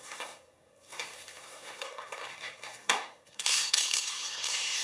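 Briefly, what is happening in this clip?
Hard 3D-printed plastic housing parts and small metal screws being handled and fitted together on a tabletop: irregular clicks, knocks and clatter.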